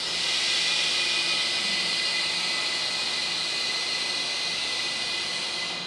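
Compressed air hissing steadily from the pneumatic cannon used to fire 2x4 missiles in debris impact testing, with a faint thin whistle under the hiss. It comes in at the start and fades out about six seconds later.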